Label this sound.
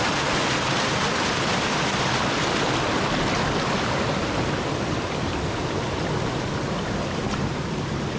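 stream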